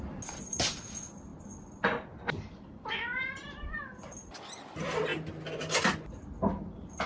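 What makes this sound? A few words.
cat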